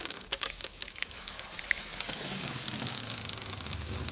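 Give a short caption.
Protective plastic film being peeled off a 55-inch flat-screen TV's screen: crackling, hissing tearing in several long pulls, with sharp crinkles between them.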